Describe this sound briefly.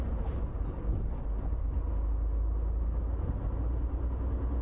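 Semi truck's engine and road noise heard from inside the cab while driving: a steady, low drone.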